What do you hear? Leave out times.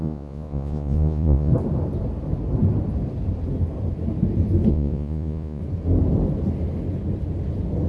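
Long, low rumble of thunder that swells and fades several times.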